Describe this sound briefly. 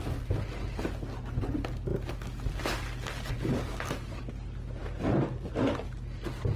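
A cardboard box being opened by hand: scattered clicks, scrapes and knocks of flaps and tabs.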